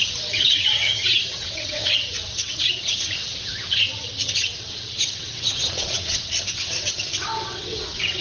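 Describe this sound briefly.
Budgerigars chattering in their cage.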